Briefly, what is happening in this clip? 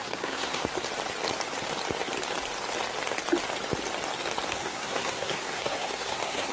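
Steady rain falling.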